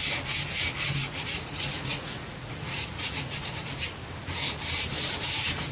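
Soft chalk pastel stick rubbing across paper in quick, faint back-and-forth strokes, with a couple of brief pauses.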